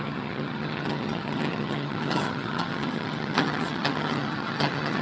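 Small children's ride-on park train running on its narrow rail track: a steady rumble of its wheels on the rails, with a few sharp clicks scattered through it.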